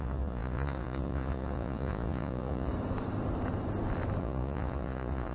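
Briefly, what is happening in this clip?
Motorhome engine and road noise, a steady low rumble heard from inside the cab while driving.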